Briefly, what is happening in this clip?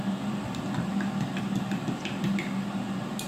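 Plastic spoon stirring soapy water in a ceramic mug.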